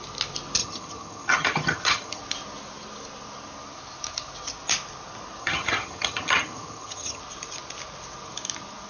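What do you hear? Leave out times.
K'nex plastic rods and connectors being snapped together by hand: an irregular string of sharp clicks and snaps.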